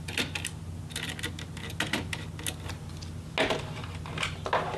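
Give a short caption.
Small Phillips screwdriver working the spring-loaded heatsink screws on a laptop motherboard: a quick, irregular series of small metal clicks and taps.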